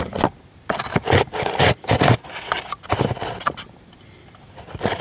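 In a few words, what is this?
handling noise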